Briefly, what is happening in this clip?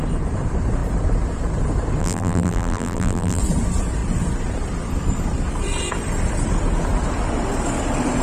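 Steady rumble of a road vehicle running.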